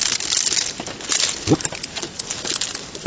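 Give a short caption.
Plastic seasoning sachets crinkling, tearing open and being squeezed out, with irregular clicks and rustles.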